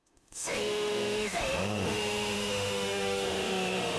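A steady, buzzy pitched drone that starts about half a second in, dips briefly in pitch about one and a half seconds in, then holds steady.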